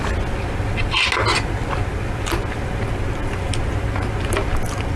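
Close-up eating sounds: quiet chewing and mouth sounds, with a few sharp clicks, the loudest about two and a half seconds in. Near the end a metal fork clicks in a glass bowl as coleslaw is scooped up.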